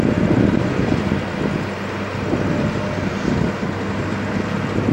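Small airport ground tug's engine running as it moves a set of boarding stairs, with a steady low hum underneath.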